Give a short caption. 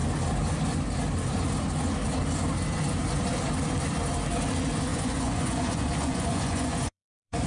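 Classic American muscle cars' V8 engines idling and running low through their exhausts as the cars creep past one after another.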